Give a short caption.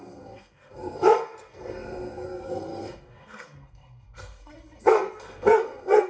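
Large black dog barking in short runs of two or three barks.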